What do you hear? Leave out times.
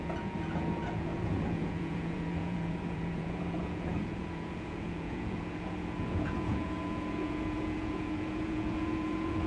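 JR 103 series electric train running, heard from inside the car. The traction motors' whine rises slowly in pitch as the train picks up speed, over a steady rumble of wheels on rail with a few knocks.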